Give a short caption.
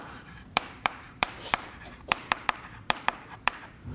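Chalk writing on a blackboard.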